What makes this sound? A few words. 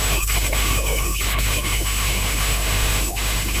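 mains hum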